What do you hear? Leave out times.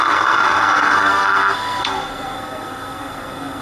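Small cooling fan from an Eltek Flatpack power supply.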